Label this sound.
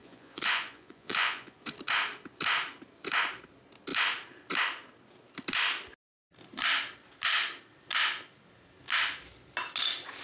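impacts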